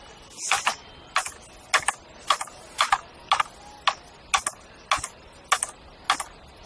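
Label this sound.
footsteps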